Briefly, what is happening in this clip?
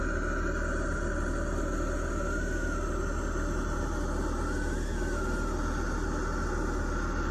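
Hose-fed gas torch burning with a steady hiss.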